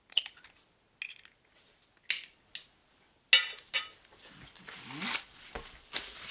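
An egg being broken into a bowl of flour, with scattered light taps and clicks of shell and bowl. A louder ringing clink comes about three seconds in, followed by a rougher stretch of clatter and rustling.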